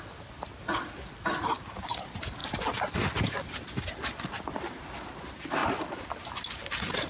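A Newfoundland and Airedale terriers playing together: an irregular run of scuffling paws and bodies with short dog noises, in scattered bursts.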